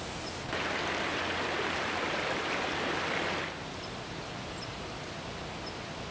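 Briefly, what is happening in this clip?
Shallow creek water running over rocks.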